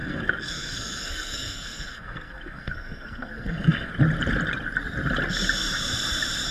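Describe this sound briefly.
Scuba diver's regulator breathing heard underwater.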